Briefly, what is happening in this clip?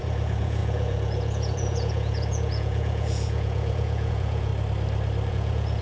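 Narrowboat's inboard diesel engine running steadily while under way, a constant low hum with no change in speed. Faint bird chirps come through over it.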